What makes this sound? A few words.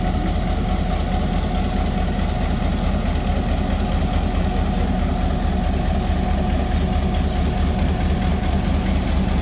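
diesel locomotive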